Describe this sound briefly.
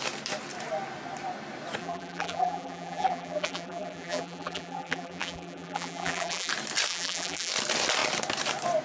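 Donruss Optic trading cards being flipped and slid off a hand-held stack.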